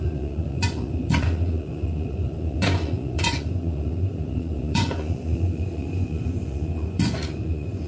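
Popcorn kernels popping in a covered stainless steel pan, six sharp pops spaced irregularly, some knocking against the glass lid, over a steady low hum.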